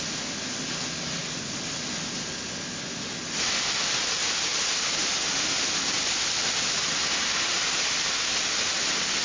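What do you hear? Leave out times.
Mushrooms sizzling in a hot sauté pan.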